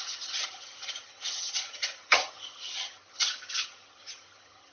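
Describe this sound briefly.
Kitchen handling sounds: an enamel pot being set on a glass cooktop, eggs being put into the pot and a pulp egg carton being handled. They come as a scatter of knocks, clinks and rustles.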